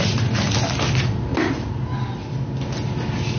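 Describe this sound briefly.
Kitchen items and their plastic packaging being handled and set down on a tabletop: rustling with a few clicks and knocks.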